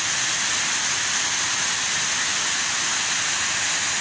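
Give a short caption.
Steady rushing of river water pouring over a concrete weir, a continuous loud hiss with no breaks.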